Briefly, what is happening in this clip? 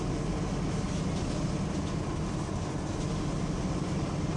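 Scania N230UD double-decker bus on the move, heard from the upper deck: the five-cylinder diesel's steady drone and road noise.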